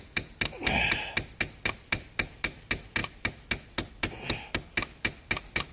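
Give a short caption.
A hammer strikes the Nedfoss full-tang bushcraft knife lodged in a tree trunk, driving the blade deeper into the wood.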